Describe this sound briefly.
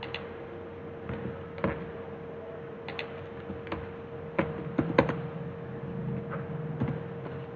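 Computer keyboard keystrokes: about a dozen short, irregular clicks.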